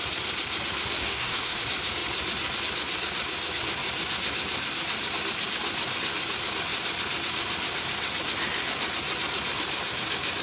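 Heavy-duty long-arm triple-feed sewing machine with a puller feed stitching thick webbing at a steady speed: a fast, even run of stitch strokes over a constant hiss.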